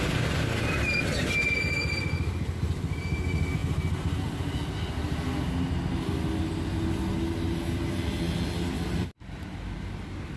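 Heavy diesel vehicles passing close: the Hino RK260 intercity bus, then a box truck, with a dense engine and tyre rumble and a thin high squeal a second or two in. The sound cuts out briefly near the end.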